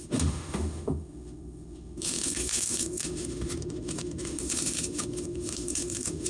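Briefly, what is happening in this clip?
Kitchen handling sounds at an air fryer.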